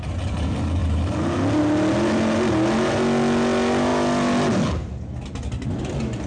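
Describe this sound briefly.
Big-block V8 of a Ford Thunderbird pro mod drag car running rough and choppy at low revs.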